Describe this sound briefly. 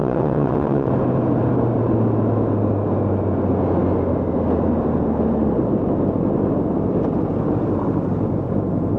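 Motorcycle engine under way, its note rising in a series of short climbs, falling away.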